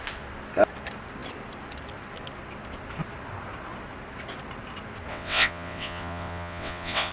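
A few isolated clicks and knocks from a socket ratchet on the handlebar clamp's allen bolts and the metal handlebar being handled, over quiet room tone; the sharpest knock comes about half a second in.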